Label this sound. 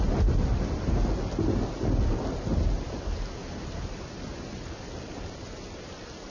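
rumble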